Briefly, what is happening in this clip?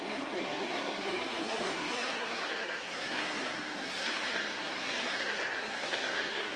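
Trains running through a station at close range, one passing another, their wheels rolling on the rails in a steady loud rumble.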